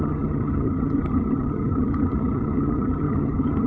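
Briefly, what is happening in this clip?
Steady rolling rumble of a mountain bike being ridden along a path, with a few sharp clicks or knocks scattered through.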